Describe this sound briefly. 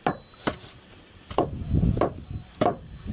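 Hatchet chopping into the edge of a wooden board.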